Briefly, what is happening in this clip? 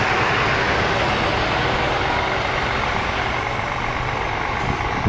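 Semi-truck tractor-trailers in a convoy driving past close by.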